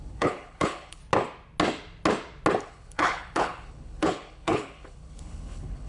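Hammer knocking a tight-fitting softwood board into place on a wooden staging horse frame: about ten sharp strikes, roughly two a second, that stop about four and a half seconds in.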